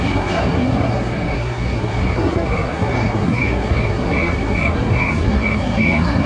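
Crickets chirping in the ride's bayou ambience, an even pulse of about two to three chirps a second, over a low steady rumble.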